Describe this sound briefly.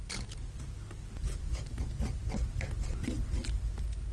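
Small, sharp clicks, taps and scratches of a precision screwdriver, small metal brackets and a plastic spudger working on the screws and flex-cable connectors inside an iPhone 12.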